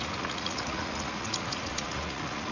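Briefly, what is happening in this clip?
Kimchi juice pouring in a thin stream from a jar into a pan of cream sauce: a steady trickle with scattered faint ticks.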